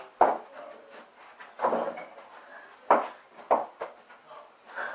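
A small toy basketball bouncing off the floor and the over-the-door mini hoop: about six sharp knocks spread over five seconds, two of them coming in quick pairs.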